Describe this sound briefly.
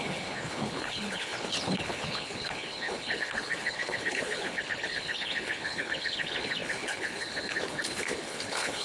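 African wild dogs feeding on a carcass, with sharp cracks and tearing sounds now and then.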